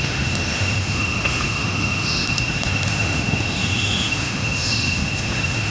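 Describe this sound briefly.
Forest ambience.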